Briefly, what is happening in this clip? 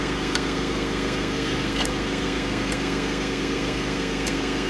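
Shop air compressor running steadily, an even mechanical drone. A few faint metallic clinks come from clutch plates being stacked onto the hub.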